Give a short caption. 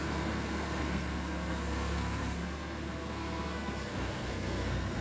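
Engine of a farm loader running steadily while it holds a concrete wall panel on chains.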